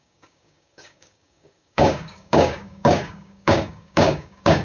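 Hammer blows on a Ford F-350 front wheel that is stuck on its hub, being knocked loose. Six heavy strikes about half a second apart, starting about two seconds in.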